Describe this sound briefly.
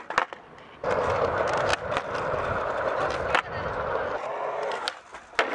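Skateboard on concrete: wheels rolling.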